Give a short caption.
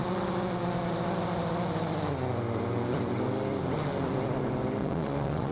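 Blade 350 QX quadcopter's electric motors and propellers buzzing, heard up close from on board the craft.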